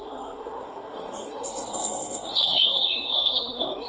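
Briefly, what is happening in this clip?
Small songbirds singing throughout, in rapid chirps and twittering phrases, over a steady low background hum.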